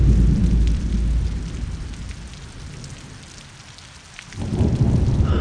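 Deep, low rumble with a faint hiss above it. It fades away over about four seconds, then swells back abruptly a little before the end.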